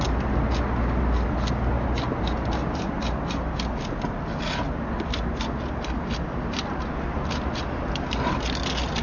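Sharp knife trimming excess aluminium foil along the edge of a board, a run of irregular small clicks and crinkles as the blade catches and scrapes the foil.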